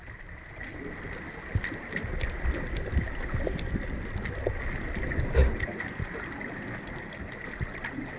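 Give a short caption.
Underwater sound picked up by a diving action camera: muffled water movement and bubbling, with scattered small clicks and a faint steady high tone.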